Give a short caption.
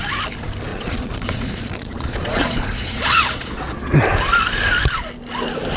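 Large spinning fishing reel being cranked, its gears whirring and clicking as line is wound in.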